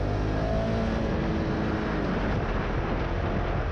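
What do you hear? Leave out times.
KTM Duke 690's single-cylinder engine running as the motorcycle is ridden, its pitch rising and falling a few times.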